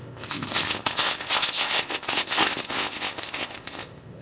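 Foil trading-card pack wrapper being torn open and pulled off the cards: a dense rustling of foil that dies away about four seconds in.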